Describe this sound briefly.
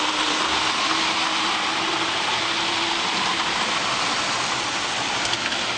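Steady hissing noise.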